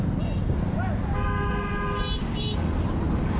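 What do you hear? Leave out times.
Busy town-street traffic heard from a moving vehicle: a steady low road rumble throughout.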